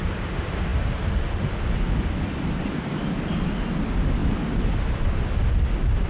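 Wind buffeting the microphone: a gusty low rumble over a steady rushing noise.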